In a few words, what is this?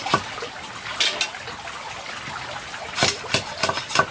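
knocking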